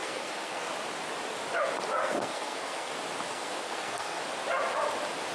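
A dog barking: a quick run of short barks about one and a half seconds in, then another bark about four and a half seconds in, over a steady background rush.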